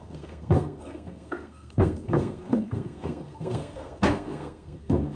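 Plastic water bottle being flipped and landing on carpet: several sharp thuds, spaced irregularly about a second apart.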